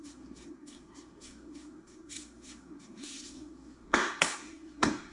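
Shaker of red pepper being shaken over a burger patty: a light rattle about three times a second. Near the end come two or three sharp, loud knocks.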